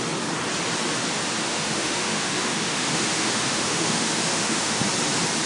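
Strong thunderstorm wind rushing steadily through the trees, as a loud even hiss with no breaks.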